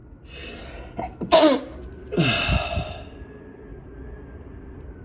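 A person with a head cold sneezing into a cloth handkerchief: a breath in, a sharp stifled sneeze just before one and a half seconds in, then a longer voiced burst that falls in pitch.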